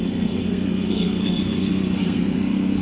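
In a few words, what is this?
vehicle engine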